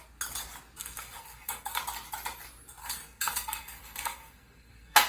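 A spoon stirring egg yolk into a butter-and-sugar mixture in a mug, clinking and scraping against the sides in quick, irregular strokes.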